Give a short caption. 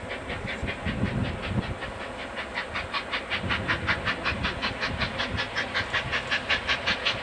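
Steam locomotive approaching at speed, its exhaust beating rapidly and evenly over a steady hiss, growing louder as it nears.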